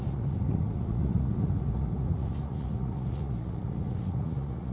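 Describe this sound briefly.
Car cabin noise while driving: a steady low rumble of the engine and tyres heard from inside the car.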